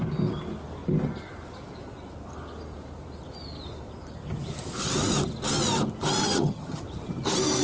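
Cordless drill-driver driving screws into a timber wall frame: a knock about a second in, then three short bursts of motor whine from about halfway through, and a longer steady run near the end.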